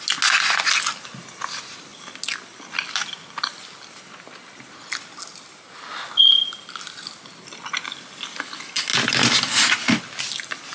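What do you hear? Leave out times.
Close-up chewing and biting of a pizza slice.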